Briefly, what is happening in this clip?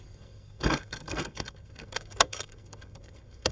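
Handling noise from a freshly caught fluke being held and unhooked on a plastic kayak.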